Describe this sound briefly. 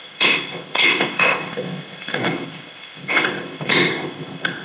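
Steel linkage plate and pin being fitted by hand onto a sweep plow's lift linkage, clinking and knocking metal on metal.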